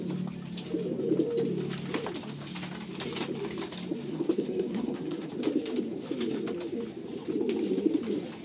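A flock of racing pigeons cooing continuously, with light clicks of beaks pecking grain from a wooden feeding trough.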